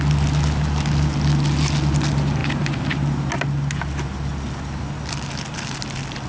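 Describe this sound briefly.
Dry grass mulch and soil crackling and rustling under a gloved hand as a handful of soil is pressed onto the ground.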